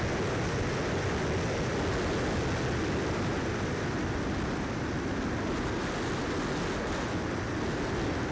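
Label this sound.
wind noise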